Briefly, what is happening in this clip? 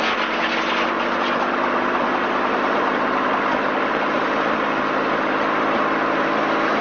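Sawmill machinery running with a steady drone.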